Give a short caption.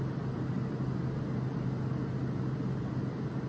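Cabin noise of a Swearingen Metroliner in flight: its twin Garrett TPE331 turboprops make a steady drone with a low propeller hum.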